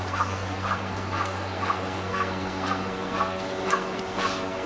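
A crow cawing over and over, about two caws a second, over a steady low hum.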